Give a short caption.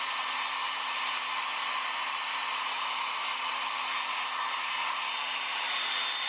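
Handheld Conair hair dryer running steadily, blowing air through a dog's coat.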